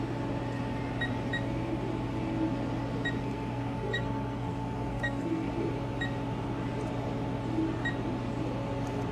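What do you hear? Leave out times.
Steady hum and fan noise of a powered-up 1994 Haas VF-4 vertical machining center standing idle, spindle not cutting.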